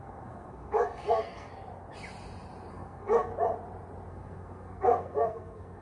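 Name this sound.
dog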